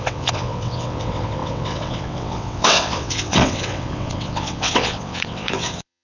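Stunt scooter knocking and clattering on a concrete driveway: two sharp knocks around halfway through, then a few lighter clicks. The sound cuts off abruptly near the end.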